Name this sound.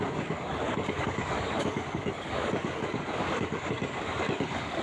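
passenger train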